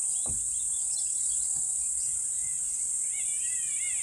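Steady high-pitched insect drone with scattered bird chirps. Near the end comes a short run of wavering, warbling bird calls, and there is a brief low falling thud about half a second in.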